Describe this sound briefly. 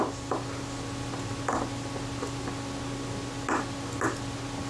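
Sparse, sharp little metallic clicks and taps of small tools and parts on a camera leaf shutter as a tiny screw is fitted to hold its retard gear train, about eight clicks spread irregularly.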